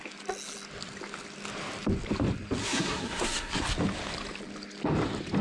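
Knocks and splashes from plastic kayaks and paddles moving on the water. It is fairly quiet at first, then from about two seconds in comes an irregular run of sharp knocks and splashes against the hulls, the loudest near the end.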